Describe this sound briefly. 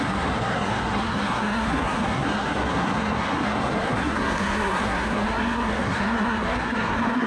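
Road traffic: a steady wash of engine and tyre noise from cars on a multi-lane road, with single passing cars swelling louder a few times.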